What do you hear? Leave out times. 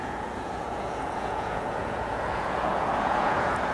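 Airbus A330-900neo's Rolls-Royce Trent 7000 turbofan engines running as the airliner moves on the runway.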